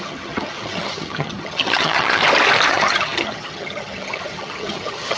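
Seawater surging and sloshing among concrete tetrapods, a rush that swells and fades over about a second and a half near the middle, over light scuffs and ticks.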